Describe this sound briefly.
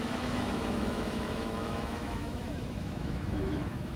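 Multirotor agricultural spraying drone in flight, its rotors giving a steady buzzing drone with a hum of several tones.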